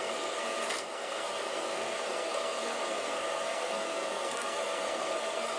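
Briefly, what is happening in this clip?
Steady machinery drone of an engine-room workshop.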